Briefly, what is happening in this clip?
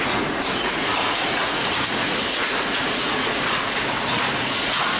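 Automatic paper-tube machinery for thermocouple tubes running: a dense, continuous mechanical clatter of rattling parts with many quick knocks, as the tubes are fed, rolled and conveyed.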